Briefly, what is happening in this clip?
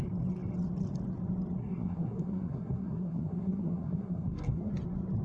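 Steady low rumble of a car's engine and road noise heard inside the cabin on the move. Scattered light clicks and rustles from plastic DVD cases and a bag being handled sound over it.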